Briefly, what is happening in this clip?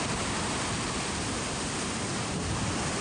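Heavy surf from a rough sea breaking and churning over rocks: a loud, steady rush of water with no let-up.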